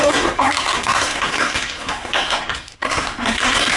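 Thin plastic bag and plastic toy wrapping crinkling and rustling as hands rummage in them, with a short spoken word at the start.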